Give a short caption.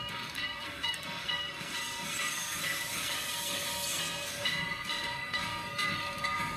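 Steam locomotive bell ringing steadily on Little River Railroad #1, a Vulcan Iron Works 0-4-0T tank engine, as it runs slowly, over a low rumble from the train.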